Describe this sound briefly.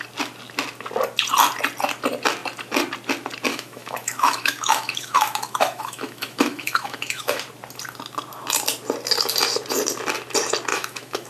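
Close-up biting and chewing of whole peeled mandarin oranges: a steady run of irregular small clicks and smacks from the mouth.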